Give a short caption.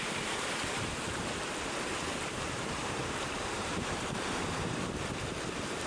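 Ocean surf washing and breaking over shoreline rocks, a steady loud wash of water, with wind buffeting the microphone.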